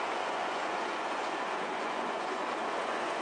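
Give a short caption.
English Electric Class 37 diesel locomotive and its coaches passing slowly: a steady engine drone and rolling wheel noise.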